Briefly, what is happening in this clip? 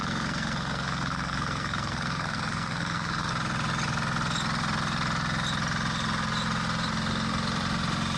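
Engine of a ride-on Bobman cubicle bedder running steadily as the machine drives along, with a steady higher-pitched whine alongside the engine note.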